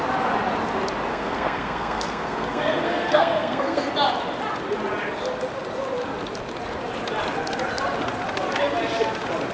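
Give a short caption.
Busy outdoor ambience: indistinct voices and chatter over a steady rushing background noise.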